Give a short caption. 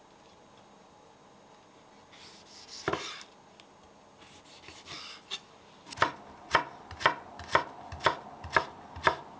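Kitchen knife cutting on a wooden chopping board: a few separate slicing strokes through a tomato.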